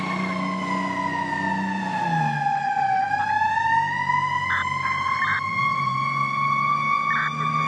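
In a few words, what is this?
siren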